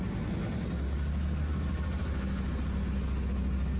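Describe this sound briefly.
Engine of a homemade river boat running steadily under way, a loud low drone that shifts slightly in pitch a few times.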